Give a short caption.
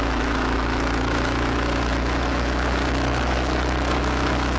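A motor vehicle engine idling steadily, loud and close.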